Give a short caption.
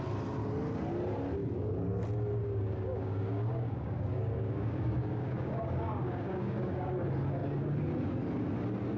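IMCA Modified dirt-track race cars' V8 engines running around the oval in a continuous, steady low drone.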